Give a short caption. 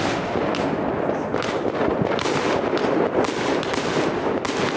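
Fireworks going off: aerial shells bursting over a continuous din of bangs and crackle.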